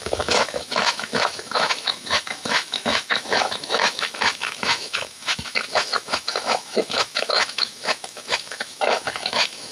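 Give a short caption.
Close-miked chewing of a piece of soft fruit.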